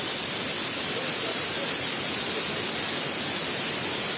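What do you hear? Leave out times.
Plasma spray gun running.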